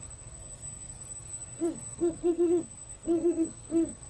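Great horned owl hooting: a run of deep, short hoots starting about two seconds in, in two rhythmic phrases of several notes each with a brief gap between them.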